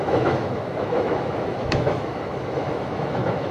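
JR East Saikyo Line electric commuter train running at speed, heard from inside the leading car: steady wheel-and-track noise with a single sharp click about one and a half seconds in.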